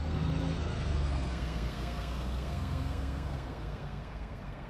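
Double-decker tour bus passing close by and pulling away, its engine rumble loud at first and then falling away about three and a half seconds in, leaving steady street traffic.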